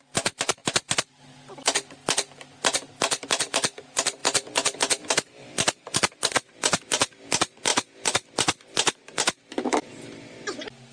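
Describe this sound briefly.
Pneumatic nail gun firing into pine slats.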